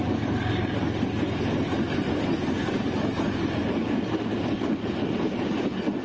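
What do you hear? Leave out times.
An express passenger train's coaches rolling past at moderate speed, wheels clattering on the rails in a dense, steady rumble.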